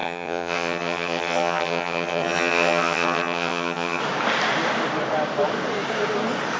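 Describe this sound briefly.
Ice hockey game heard from rinkside: spectators' voices and shouts over repeated knocks and thuds of sticks, puck and boards.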